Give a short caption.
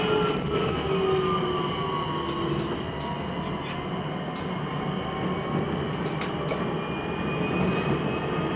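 Electric tram heard from on board, its traction motors whining.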